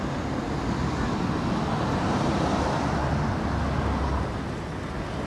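Street traffic noise: a steady rumble that swells as a vehicle passes around the middle, then eases off.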